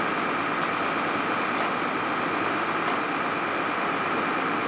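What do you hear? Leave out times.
Fire engine running steadily while supplying hose lines: a constant engine drone with a steady high whine over it.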